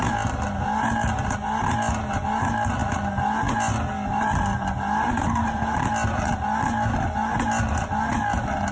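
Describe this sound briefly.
Vauxhall Corsa VXR with a loud exhaust pulling away.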